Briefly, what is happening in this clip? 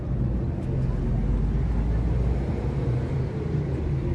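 Busy city street traffic: a steady low rumble of buses and cars going by, swelling and fading, with faint voices of passers-by.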